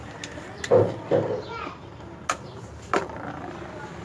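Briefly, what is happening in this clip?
Beyblade spinning tops clacking against each other and the plastic basin: scattered sharp clicks at irregular intervals, with children's voices calling out now and then in the background.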